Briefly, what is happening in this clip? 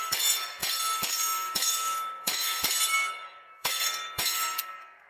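Ruger Charger .22 LR semi-automatic pistol firing: a quick group of about four shots, four spaced single shots.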